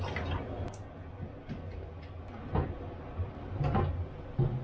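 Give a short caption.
Kitchen handling sounds: scattered light clicks and knocks of a bottle, utensils and bowls being handled.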